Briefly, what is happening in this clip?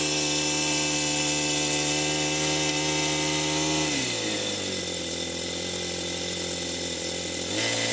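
Small 15 cc four-stroke model engine of a 1:8 scale BAT tracked dozer running at high revs.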